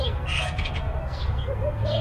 4 Ailsa st
8:00am, the soundscape in my backyard